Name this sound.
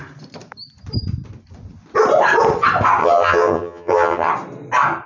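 dog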